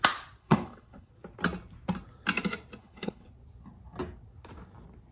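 Metal kitchen tongs clicking and tapping against a stainless steel pressure-cooker pot while turning raw chicken breasts: a string of sharp, irregular clicks, the loudest near the start and a quick cluster in the middle.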